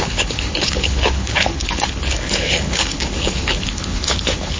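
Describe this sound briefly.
Close-miked eating sounds: chewing and crunching of rice, omelette and raw sambal matah, with many small wet mouth clicks, and fingers scraping food together on the tray.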